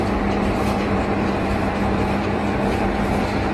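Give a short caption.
Countertop electric oven running with its heating element on: a steady, even hum.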